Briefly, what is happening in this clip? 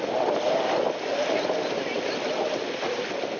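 Wind buffeting the camera microphone, with rushing water, during kitesurfing on the sea.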